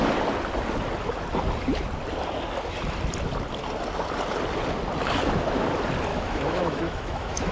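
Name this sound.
waves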